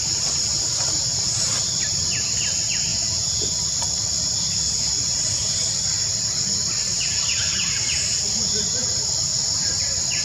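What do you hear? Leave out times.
Forest insects keep up a steady, high-pitched drone.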